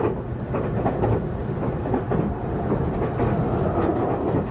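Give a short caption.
Running noise of a JR Kyushu 783 series electric limited express at speed, heard inside the passenger car: a steady low rumble of wheels on rails and car body, with occasional faint clicks.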